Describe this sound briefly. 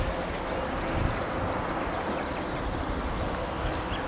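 Outdoor ambience.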